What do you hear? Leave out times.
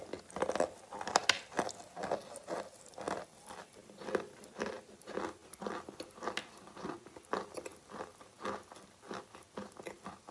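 Blocks of white chalk being bitten and chewed close up, some dry and some moistened: a steady run of sharp crunches and snaps with quieter chewing between bites.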